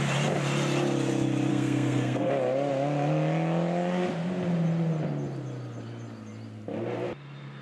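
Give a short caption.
Subaru Impreza WRX STI rally car's turbocharged flat-four engine driven hard on a stage. Its note climbs and drops again and again as it accelerates, shifts and slows for bends, with a few sudden breaks in the sound.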